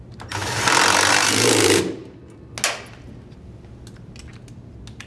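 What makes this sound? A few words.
impact driver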